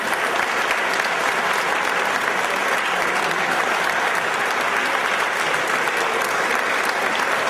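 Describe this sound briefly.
Audience applauding steadily and at length.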